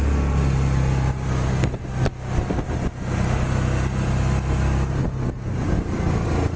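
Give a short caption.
Engine of a Yamaha Rhino side-by-side, a single-cylinder four-stroke, running while the vehicle drives through snow.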